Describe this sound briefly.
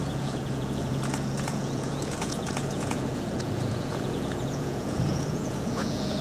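Outdoor ambience: a steady low hum with birds chirping now and then, and scattered light clicks and knocks from a rope net of wooden-framed paintings being handled against a tree trunk.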